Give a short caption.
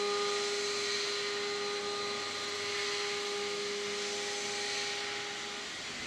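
Solid carbide end mill on a CNC mill side-milling 1045 steel at 6100 RPM, a steady pitched cutting whine over coolant and chip hiss that swells and fades in a regular pulse as the tool circles the bore.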